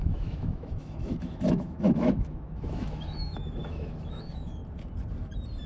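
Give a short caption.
Fillet knife working through a striped bass on a plastic cutting board: scraping and crunching as the blade cuts along the backbone and ribs, with a few sharp knocks.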